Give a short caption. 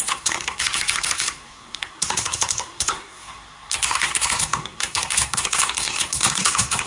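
Fast typing on a Royal Kludge RK S108 mechanical keyboard with clicky blue switches and round, flat ABS double-shot keycaps.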